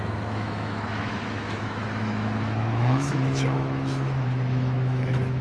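An engine running steadily with a droning hum, its pitch stepping up a little about three seconds in.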